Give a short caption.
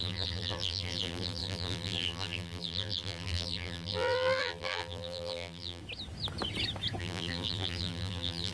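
Baby chicks peeping nonstop in fast, high chirps.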